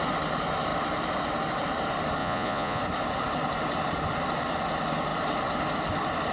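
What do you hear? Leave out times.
Diesel engine of a JR Kyushu KiHa 40-series railcar idling steadily while the car stands stopped at the platform.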